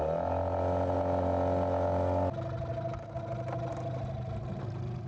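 Small dinghy outboard motor running under test, its pitch rising briefly as it revs near the start and then holding steady. About two seconds in, the sound drops suddenly to a quieter, rougher running.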